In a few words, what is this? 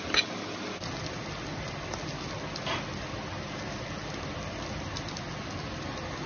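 frying potatoes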